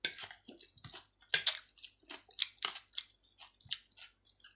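Close-up chewing of soft chicken and potato in coconut-milk sauce: a string of short wet mouth smacks and clicks, a few a second, the loudest about one and a half seconds in.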